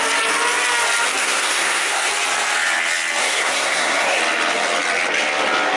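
Superbike racing motorcycles running at high revs, several engines heard at once, their pitch rising and falling.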